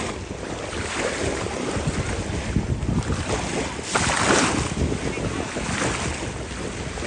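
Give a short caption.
Sea waves washing on a beach.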